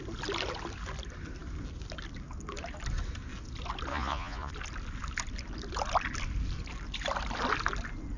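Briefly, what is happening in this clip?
Water swishing and splashing in a few irregular strokes, over a low steady rumble.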